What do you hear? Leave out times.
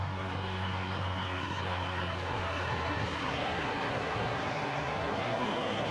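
Armoured military vehicle running steadily: a low engine drone with a high whine that slowly falls in pitch.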